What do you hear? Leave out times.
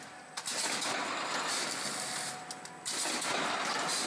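Vertical form fill seal auger packing machine running in a steady cycle.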